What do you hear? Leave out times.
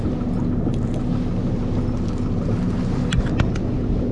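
Boat motor running steadily at low speed, a low steady rumble.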